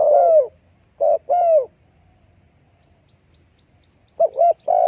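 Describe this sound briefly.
Spotted doves cooing.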